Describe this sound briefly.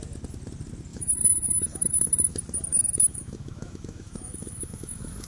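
Trials motorcycle engine running at low revs, a quick steady pulsing.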